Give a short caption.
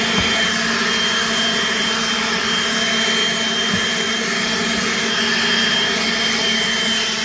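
Leaf blower running steadily at full power: a constant rush of air with a steady whine, leaves being blown across grass.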